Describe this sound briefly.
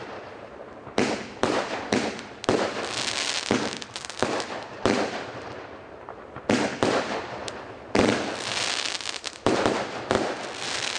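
Panther Fireworks 'Little Timmy' large-bore 50-shot firework cake firing a continuous barrage.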